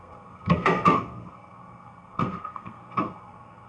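A few sharp clicks and taps of small plastic items being handled: a quick cluster about a second in, then single clicks twice more.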